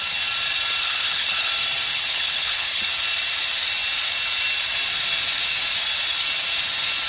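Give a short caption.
A sailboat's engine and propeller heard underwater through a hydrophone: a steady mechanical rushing noise with several high tones held steady through it, no deep rumble and no change in level.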